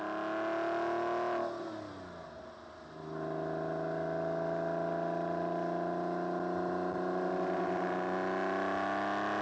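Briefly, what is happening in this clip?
Porsche 996 Carrera 4S's 3.6-litre flat-six pulling hard through the gears: the engine note climbs, drops back at each upshift and climbs again.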